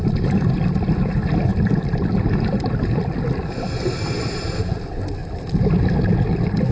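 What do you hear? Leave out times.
Scuba diver breathing through a regulator underwater: a short hiss on each inhale.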